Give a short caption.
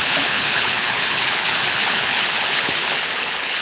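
Liquid curry of bitter gourd and puti fish poured into hot oil tempered with cumin seeds in a kadai, sizzling in a loud, steady hiss with heavy steam.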